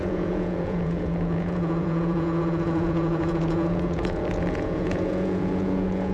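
Porsche 924's four-cylinder engine pulling steadily under load, heard from inside the cabin, its pitch holding for a few seconds at a time and shifting slightly as the throttle changes through the bends. A few faint clicks near the middle.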